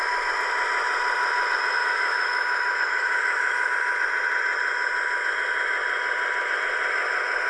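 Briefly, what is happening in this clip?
Dapol 00 gauge Class 59 model's sound decoder playing the EMD two-stroke diesel engine sound through its tiny onboard speaker while the model runs. A steady, thin engine drone with no deep bass.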